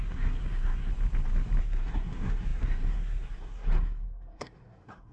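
Mountain bike rolling down a dirt forest trail: wind buffeting the microphone over the rattle of the bike on the ground, ending with a knock about three and a half seconds in as the bike stops. After that it is much quieter, with two sharp clicks.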